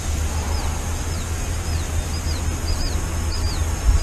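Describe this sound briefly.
A small bird calling with short, high downslurred chirps, repeated many times and often in quick pairs, over a low steady rumble.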